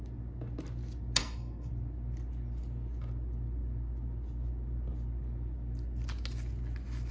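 Paper banknotes being slid and shuffled across a wooden table by hand: light paper rustles, with one sharp tap about a second in. A steady low hum sits underneath.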